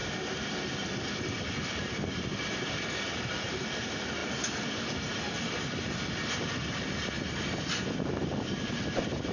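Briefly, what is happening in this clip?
A long passenger train's coaches running past on the adjacent track: a steady loud rumble with the clatter of wheels over rail joints.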